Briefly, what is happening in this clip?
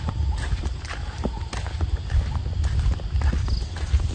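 Footsteps on a dirt path, a loose series of short knocks and scuffs, over a steady low rumble on the microphone.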